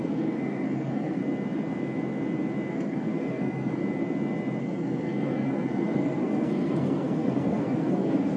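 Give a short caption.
Steady jet cabin noise aboard a Boeing 747-400 with GE CF6-80C2B1F engines.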